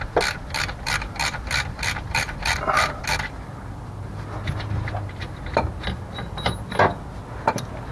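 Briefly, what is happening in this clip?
Hand ratchet wrench clicking rapidly and evenly as it turns a bolt, plausibly the factory 18 mm rear differential bolt.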